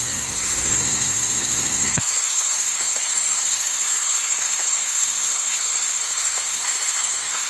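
Insects trilling steadily at a high pitch, with one faint click about two seconds in.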